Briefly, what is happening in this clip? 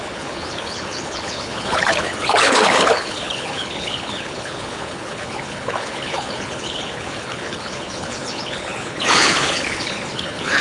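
Shallow spring-fed water trickling and lapping.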